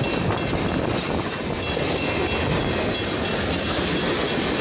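Freight train tank cars rolling fast past at close range: a steady rumble of steel wheels on rail with evenly repeated clacks as the wheels cross the rail joints.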